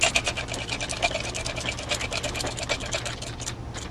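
Hand hex driver turning a small screw into an RC truck's bumper: a fast run of light clicks and scratches that thins out to a few separate clicks near the end.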